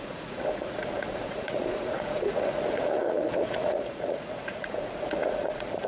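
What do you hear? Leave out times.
Muffled underwater water noise picked up by a submerged camera: sloshing and churning water with many scattered small clicks and knocks.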